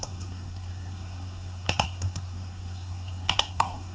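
Computer mouse and keyboard clicks: small clusters of sharp clicks near the start, around two seconds in, and near the end, over a faint steady low hum.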